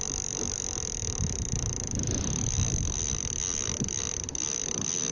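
Low, uneven rumble of wind buffeting the microphone on a boat at sea, under a steady high-pitched whine.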